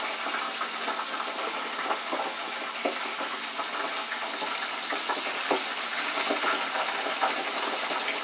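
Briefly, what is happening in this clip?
Battered tempura mushrooms frying in hot oil in an electric deep fryer: a steady sizzle, with small crackles and pops scattered through it.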